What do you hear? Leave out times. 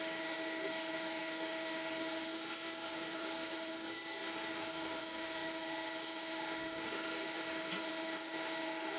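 Drum-style wet-and-dry vacuum cleaner running steadily with a constant motor whine, its nozzle cleaning out the bin and cyclone of a Dyson Small Ball vacuum. A few brief hisses and scrapes come as the crevice tool moves over the plastic.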